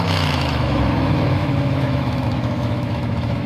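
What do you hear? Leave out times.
Engine of a classic modified Oliver pulling tractor under full load, pulling a weight-transfer sled.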